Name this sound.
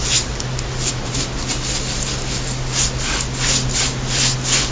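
paintbrush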